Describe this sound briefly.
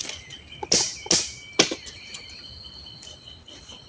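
Outdoor bush ambience.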